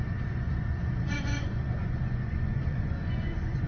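Bus engine rumbling steadily, heard from inside the passenger cabin. A short vehicle horn toot sounds once, a little over a second in.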